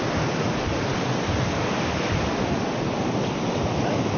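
Steady wash of sea surf on a beach, with wind buffeting the microphone.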